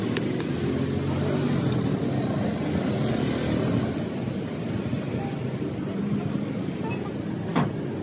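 Steady rumble of passing road traffic, with one sharp click near the end.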